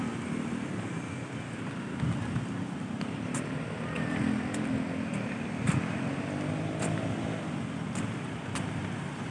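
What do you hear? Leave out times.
City road traffic: cars passing with a steady low rumble, and a few sharp clicks.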